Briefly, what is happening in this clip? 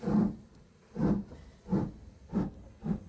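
Steam locomotive starting away.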